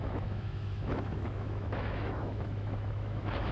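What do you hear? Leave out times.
Honda Click 125i scooter's single-cylinder engine running steadily while being ridden, a constant low hum, with wind rushing and buffeting over the camera microphone in uneven gusts.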